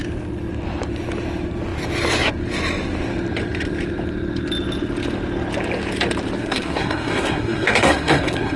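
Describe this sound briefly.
Small fishing boat's motor running steadily at trolling speed, a low even hum, with a few sharp knocks and clatters on the boat.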